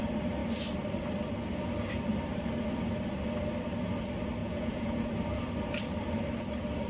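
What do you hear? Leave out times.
Chopped garlic frying gently in oil in a pan, a steady low sizzle over a faint steady hum.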